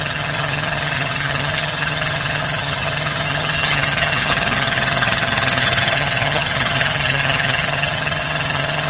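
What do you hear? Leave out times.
Engines of rail-mounted track maintenance machines running steadily.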